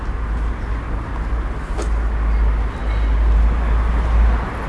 night walk around the block, Belgian Quarter / Belgisches Viertel: restaurants closing, people in the street and gathering at Brüsseler Platz, a strange hum, sound of the freight trains passing nearby can be heard everywhere in this part of the city.
(Sony PCM D50, DPA4060)